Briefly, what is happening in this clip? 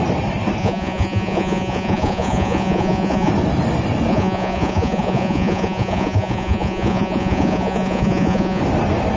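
Passenger coaches of an express train running past at speed: a loud, steady rush of wheel and rail noise.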